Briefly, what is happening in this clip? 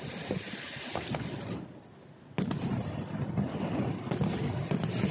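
Fireworks display: aerial shells bursting with sharp bangs at irregular intervals and crackling between them.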